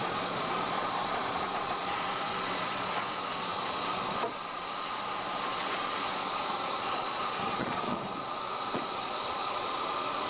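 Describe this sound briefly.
DB class 23 steam locomotive 23 105 heard as a steady rumble and hiss.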